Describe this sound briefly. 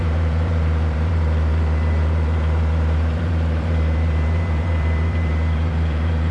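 Compact tractor engine idling steadily.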